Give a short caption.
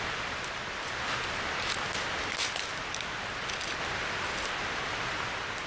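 Outdoor ambience.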